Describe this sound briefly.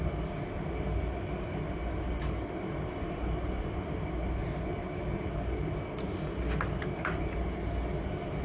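Steady low room rumble with a few small, sharp clicks and taps from objects handled on a tabletop.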